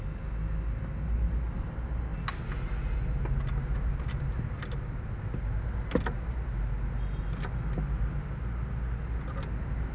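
Steel wrench turning a bolt on a fuel filter bracket: a scattered series of sharp metallic clicks and clinks, about seven in all, the loudest a little past the middle, over a steady low rumble.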